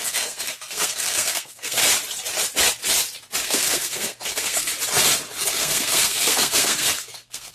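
Loose clear plastic bag crinkling as hands press and rub it over a boxed package: a continuous crisp crackling in runs with a few short breaks.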